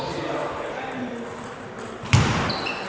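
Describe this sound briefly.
Table tennis ball clicking back and forth off bats and table during a rally, echoing in a large hall.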